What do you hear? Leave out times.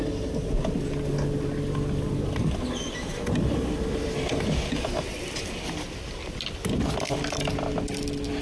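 A small boat's motor humming steadily.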